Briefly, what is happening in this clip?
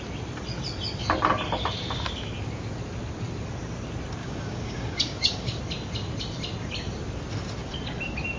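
Birds chirping and calling around the bush camp in short bursts, with a few sharp clicks and knocks as a kettle is handled and set on a camp stove.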